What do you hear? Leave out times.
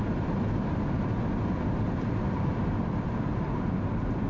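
Steady engine and tyre-on-road noise heard inside a moving Opel Astra coupé cabin.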